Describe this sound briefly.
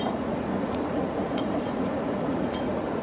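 Scattered small metallic clicks and taps from a screwdriver working the mounting screws of a Noctua NH-U14S tower CPU heatsink, over a steady low background hum.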